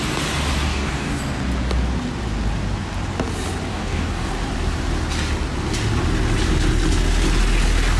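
Traffic on a rain-wet city street: a steady wash of tyre hiss and engine rumble, with a vehicle passing on the wet road that swells to its loudest about seven and a half seconds in and then eases.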